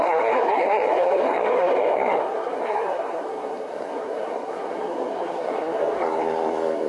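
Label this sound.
motorcycle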